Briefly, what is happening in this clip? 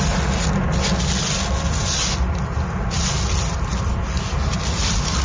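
Thin plastic bag rustling and crinkling in several bursts as it is handled with freshly cut eggplants inside, over a steady low rumble.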